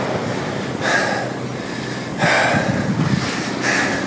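Wind buffeting the microphone over the wash of sea waves, swelling twice.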